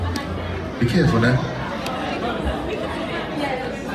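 Several people chatting in a large echoing hall, with one voice briefly louder about a second in.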